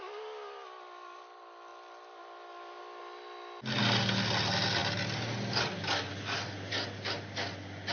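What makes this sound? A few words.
dump truck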